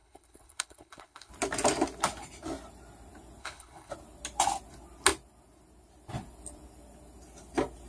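Irregular light clicks and taps of handling on a workbench, in short clusters with a busier patch about one and a half seconds in.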